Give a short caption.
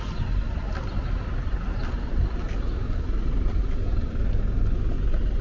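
City street traffic: a steady low rumble of motor vehicles, with a box truck's engine running close by.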